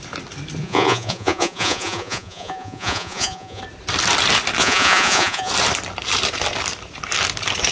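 Table and eating noises: sharp clicks of chopsticks and a spoon against dishes, then steady crinkling and rustling from about halfway.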